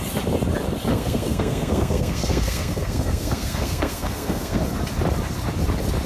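Heritage railway carriage running along the track, heard from an open window: a steady rumble of the wheels on the rails with frequent irregular clicks and knocks.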